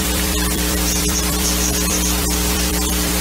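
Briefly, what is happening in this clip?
Steady electrical mains hum with a low buzz and several overtones, over a faint even hiss.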